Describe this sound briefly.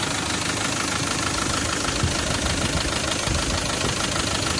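Land Rover Defender 300Tdi 2.5-litre four-cylinder turbodiesel idling steadily at running temperature, heard up close with the bonnet open. It runs evenly with no unusual noises, a sign of a healthy engine.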